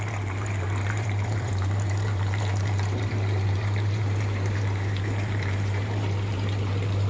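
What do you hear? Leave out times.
Arizona Basic garden hot tub running: water churning and gushing over a steady low hum from its pump, growing gradually louder.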